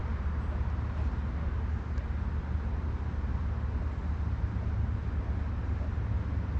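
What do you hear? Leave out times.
Steady outdoor background noise: an even low rumble with a hiss above it, like distant road traffic, with no distinct events.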